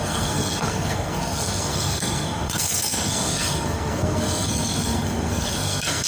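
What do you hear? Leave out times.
Sharp metallic clinks of a steel spanner against the fittings of a rotary diesel injection pump: a handful of separate clinks.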